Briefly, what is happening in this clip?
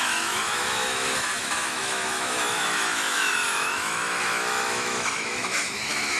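Handheld polisher spinning a white airway finishing buff while a bar of green aluminum oxide compound is pressed against it to load the buff, its pitch falling several times.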